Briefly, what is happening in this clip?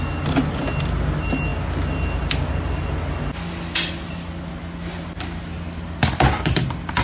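Plastic containers being handled.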